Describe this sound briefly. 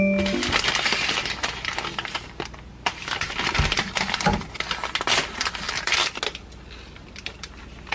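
Kitchen prep sounds: scattered clicks, taps and light clatter of food and utensils as a rice cake is set into a waffle maker.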